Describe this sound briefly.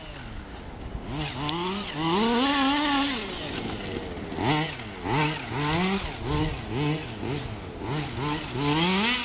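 Radio-controlled off-road buggy's small two-stroke engine revving up and down again and again as it is driven hard.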